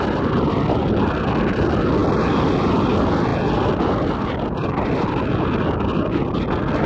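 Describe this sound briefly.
Steady rushing wind noise buffeting a phone's microphone on an open beach.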